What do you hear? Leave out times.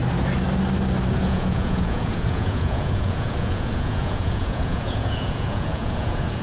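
Steady street traffic noise.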